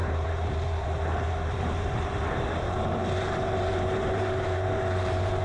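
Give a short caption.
Small boat's outboard motor running steadily under way, its pitch shifting slightly up and down a few times.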